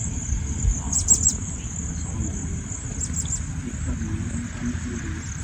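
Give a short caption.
Steady high-pitched insect chirring.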